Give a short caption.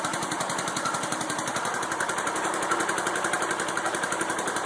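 Briggs & Stratton 850 Series single-cylinder lawnmower engine driving a homemade alternator generator under load.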